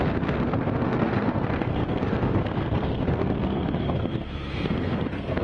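Heavy wind buffeting the microphone on a moving scooter, a steady loud rush that covers the ride's engine and road noise, easing briefly about four and a half seconds in.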